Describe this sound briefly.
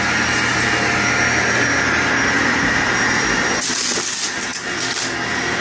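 Vacuum cleaner running steadily with a constant motor hum as it is pushed over the floor.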